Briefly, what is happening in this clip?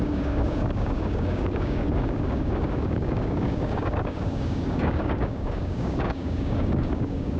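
Hydra-Sports 28 boat running fast on open sea: its twin Suzuki outboards running steadily under wind noise on the microphone and the rush of water past the hull.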